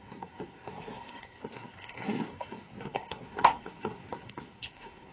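A spoon stirring thick flour batter in a steel bowl: faint wet squelching with irregular light clicks of the spoon against the bowl, the sharpest about three and a half seconds in.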